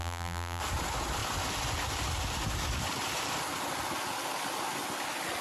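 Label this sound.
water spout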